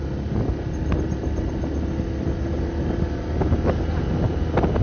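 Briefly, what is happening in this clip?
Motorcycle engine running steadily at cruising speed, with wind buffeting the microphone.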